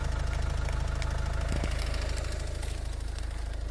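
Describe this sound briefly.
Ford Focus II's 1.6 TDCi four-cylinder turbodiesel idling steadily.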